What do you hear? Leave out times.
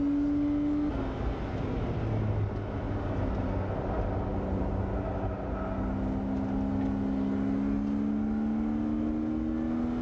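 Race car engine heard from inside the cabin under hard acceleration.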